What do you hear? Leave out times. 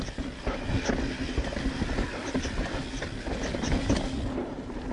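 Mountain bike riding fast down a dirt and gravel trail: tyres rolling and crunching over the ground, with the bike rattling and clicking over bumps and a heavy low rumble throughout. A steady low hum runs under it.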